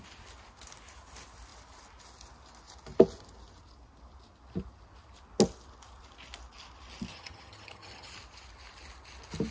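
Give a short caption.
Axe striking wood while firewood is chopped: about five dull, separate knocks at uneven intervals.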